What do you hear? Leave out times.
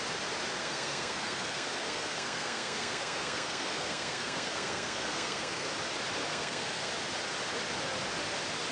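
A waterfall's loud, steady rush of falling water, even and unbroken.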